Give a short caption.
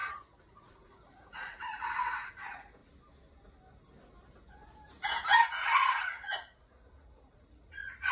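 Several red junglefowl roosters crowing in turn, about eight separate crows with short pauses between them.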